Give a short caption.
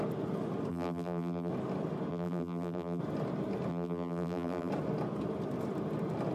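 Steady engine and road noise inside the passenger cabin of a moving VDL Bova coach, a constant low hum with a few faint knocks.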